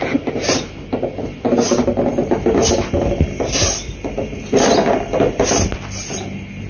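Cardboard-box toy bus, with cardboard wheels on wooden sticks, dragged on a string across carpet: soft scratchy rustling and scraping, with light patter of bare footsteps and a sharper knock about four and a half seconds in.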